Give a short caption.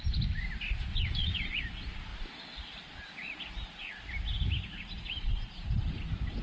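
Several birds singing, a steady stream of short, quick chirps and trills, over a low, uneven rumble.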